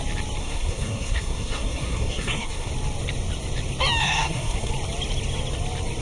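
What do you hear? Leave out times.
Outdoor ambience.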